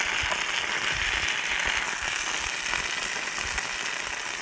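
Burgers sizzling and spitting in a frying pan over an alcohol burner: a steady crackling hiss that eases slightly. A few sharp knocks start near the end.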